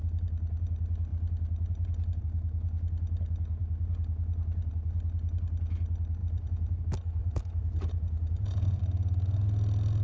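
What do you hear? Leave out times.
Small off-road vehicle's engine running steadily at low speed, with the machine rattling as it drives over rough ground.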